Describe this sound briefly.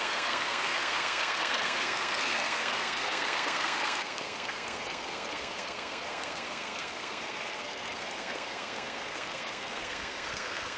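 Steady hiss of falling rain.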